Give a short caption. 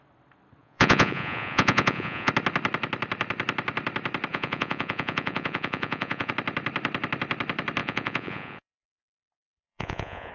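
7.62 mm Krinkov short-barrel rifle test-firing on full automatic.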